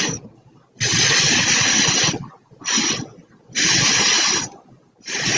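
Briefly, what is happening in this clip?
Puffs of breath blown hard through a drinking straw onto wet acrylic paint on a canvas. There are about eight breathy puffs with short silent gaps between them.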